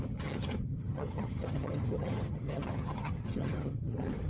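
Gulls calling a few short times over a steady low hum, with scattered small clicks and knocks.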